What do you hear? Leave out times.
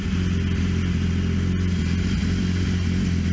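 BMW S 1000 RR inline-four engine idling steadily through an Arrow slip-on exhaust, with no revving.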